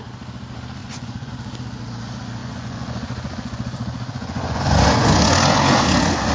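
Yamaha Raptor sport quad's single-cylinder engine running as it approaches, slowly growing louder. About five seconds in it revs hard as the quad slides round in a tight turn, tyres spinning and throwing grit with a loud rush.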